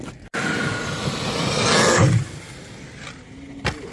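RC monster truck running across gravel, its noise building to a loud thump about two seconds in.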